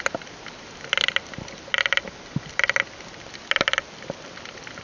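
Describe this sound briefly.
Swimming noise recorded underwater.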